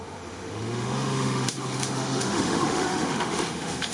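UAZ rolling over fallen branches and brush, twigs crackling and snapping under its tyres, with a low steady drone in the first half. Barely any engine note is heard, which the crew take to mean it is being turned over on its starter motor in gear.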